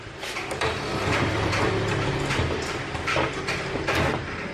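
Twist-lock welding cable plugs being turned and pulled out of the front output sockets of an inverter stick welder: a few sharp clicks of metal and plastic among scraping handling noise.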